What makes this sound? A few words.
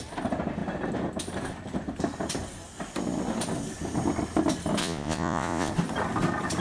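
steam locomotive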